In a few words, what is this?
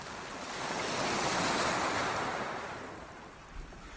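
waves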